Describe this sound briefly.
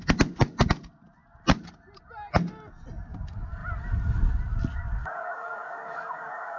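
A dense chorus of snow geese honking throughout.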